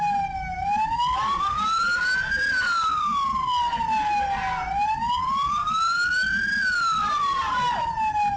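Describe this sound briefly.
Wailing siren.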